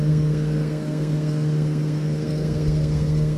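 Boat engine running at a steady, even pitch: a low, constant hum.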